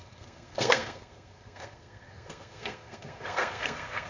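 Nylon tactical pouches being handled on a table: a short thump about a second in, then soft fabric rustling and a few light clicks.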